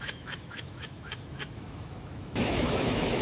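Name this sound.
bird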